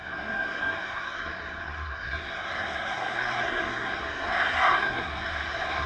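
Snowmobile engine running under throttle, its pitch rising and falling as the rider speeds up and eases off, highest about four and a half seconds in.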